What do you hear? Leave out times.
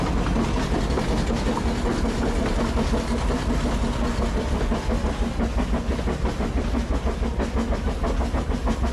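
Narrow-gauge steam train running along the line, heard from on board: a steady low rumble with a rapid, continuous clatter of wheels on the rails.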